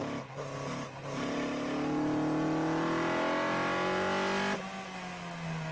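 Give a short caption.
Racing car engine heard from on board in an open cockpit, its pitch climbing steadily under full throttle.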